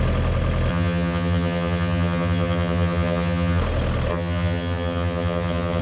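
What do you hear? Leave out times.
The Ford diesel engine of a 1996 Ford 555D backhoe running steadily, its note shifting a few times.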